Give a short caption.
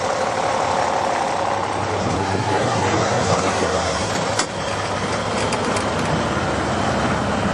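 Heavy off-road trial truck's engine running steadily as the truck crawls across rough ground.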